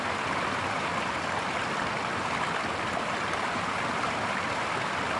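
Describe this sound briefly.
Clear stream water spilling a short drop over a log into a shallow pool: a steady splashing rush of falling water, unchanging throughout.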